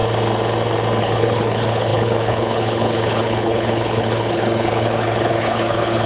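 Central Machinery 1x30-inch belt sander running steadily with nothing on the belt: a steady motor hum under the whir of the belt, while the belt's tracking is being adjusted.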